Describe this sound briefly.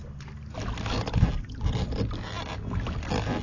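A fishing kayak on open water: irregular splashing and small knocks against the plastic hull, over a steady low hum.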